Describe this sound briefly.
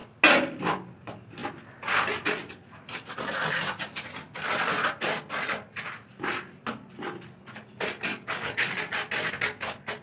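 Steel trowel scooping cement mortar from a bucket and scraping and slapping it across the back of a ceramic wall tile, with scattered knocks and taps.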